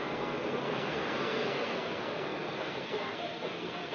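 Street traffic with city buses driving past: a steady engine and road rumble that swells in the middle and eases off toward the end.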